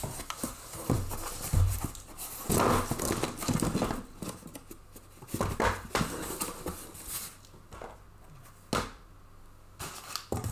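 Cardboard hobby boxes and their packing paper being handled: irregular rustling and crinkling with several sudden thumps, the loudest about two and a half seconds in.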